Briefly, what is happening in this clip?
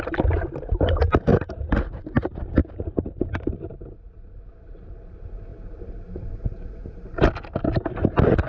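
Muffled underwater sound from a camera submerged in a stream: rapid knocks and clatter as a diver moves about among the rocks.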